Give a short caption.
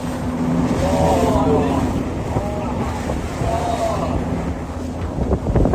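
Motorboat under way: a steady engine hum under wind buffeting the microphone.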